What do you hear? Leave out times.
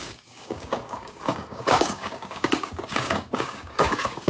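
Packaging of a Topps Heritage High baseball-card blaster box being torn open and handled.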